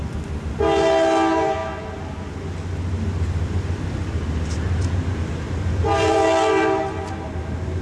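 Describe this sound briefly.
Horn of a CSX freight train's lead locomotive, a GE CW40-8, sounding six blasts for a grade crossing.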